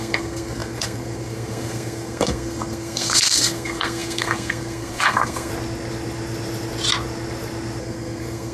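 A sheet of printer paper being picked up and handled, with a crinkly rustle about three and a half seconds in and a few light taps and rustles before and after. A steady faint hum runs underneath.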